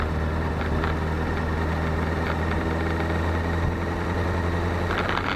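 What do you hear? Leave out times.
Sport motorcycle's engine running at low, steady revs, heard from on the bike.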